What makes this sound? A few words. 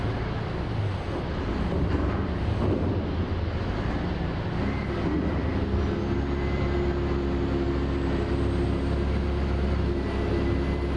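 reach stacker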